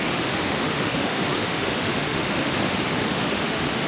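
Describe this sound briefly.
Steady rushing of river water, an even roar with no break or change.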